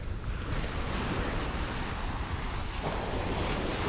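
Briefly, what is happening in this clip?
Small sea waves breaking and washing up a sandy beach.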